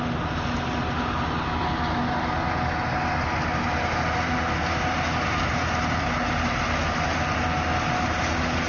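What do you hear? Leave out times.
Heavy silage-harvest machinery running steadily: the engines of a forage harvester and a dumper truck chopping and hauling maize.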